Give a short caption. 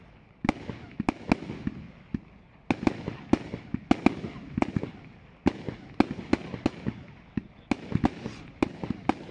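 Fireworks going off in quick succession.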